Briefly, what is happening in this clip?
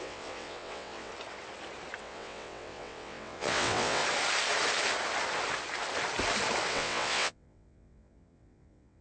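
Steady wash of sea water against rocky shore.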